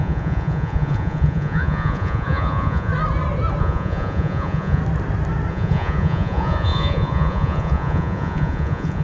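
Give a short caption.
Scattered distant shouts and calls from youth football players on the pitch, echoing in a large air-supported dome, over a steady low hum.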